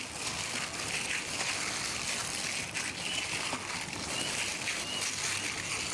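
Wet squelching and squishing of a plastic-gloved hand kneading a soft mash of potato, minced pork and raw egg in a bowl.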